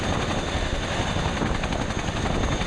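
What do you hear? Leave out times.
Boeing CH-47 Chinook helicopter running on the ground while warming up: its twin turboshaft engines and tandem rotors turning steadily, a constant heavy rush with a steady high whine over it.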